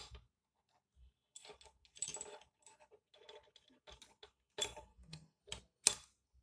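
Metal clicking and clinking as the gear forks, gears and shafts of a motorcycle gearbox are handled and fitted into the aluminium case: irregular sharp clicks, with a cluster about two seconds in and two louder knocks around four and a half and five and a half seconds in.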